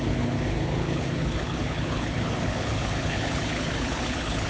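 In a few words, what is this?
vehicle engine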